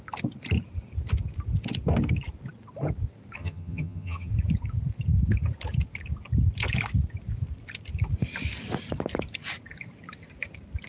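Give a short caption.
Water sloshing in a low, uneven rumble, with many irregular knocks and clicks throughout.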